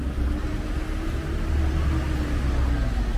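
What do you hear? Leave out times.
City street ambience: a steady low rumble of road traffic.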